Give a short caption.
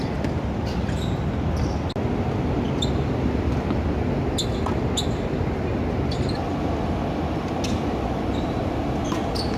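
Tennis balls struck by racquets and bouncing on a hard court.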